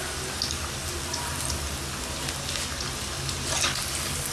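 Breadcrumb-coated chicken cutlets frying in hot oil in a small pan: a steady sizzle with scattered small crackles and pops.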